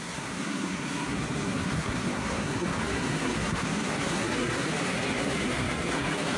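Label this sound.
ocean waves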